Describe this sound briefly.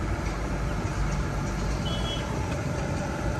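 Spinach fritters (palak bhajiya) deep-frying in a large iron kadai of hot oil, a steady sizzle, mixed with street traffic noise and a few short high beeps.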